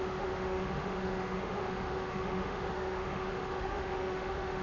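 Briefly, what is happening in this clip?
Steady electric hum of a window-mounted fan.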